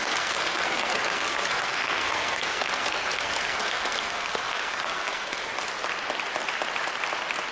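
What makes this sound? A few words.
audience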